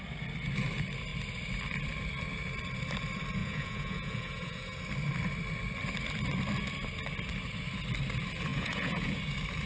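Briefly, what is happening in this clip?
RC scale tractor truck's sound module playing a diesel engine rumble.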